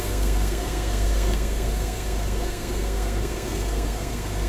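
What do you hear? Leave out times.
Steady low rumble and drone of a Pesa 218Mc diesel train running along the track, heard inside the passenger cabin.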